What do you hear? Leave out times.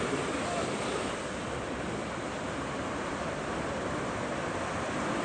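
Ocean surf.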